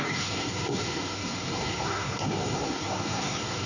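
Chicken and sliced onions sizzling in hot ghee as a metal spoon stirs them, the spoon knocking and scraping against the metal pot a few times, loudest right at the start.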